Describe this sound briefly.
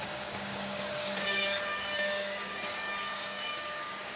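CNC double-end tenoning machine running with a steady hum while its cutter heads machine round tenons on the ends of curved wooden chair back supports.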